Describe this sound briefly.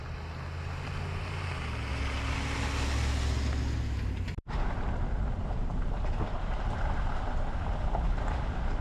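Pickup truck engine running as the truck drives on a gravel road, in three abrupt cuts.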